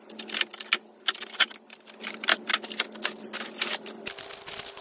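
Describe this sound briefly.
Irregular light clicks and rattles of plastic shelving and a cord being handled by gloved hands as a light fixture's cable is routed along the shelf.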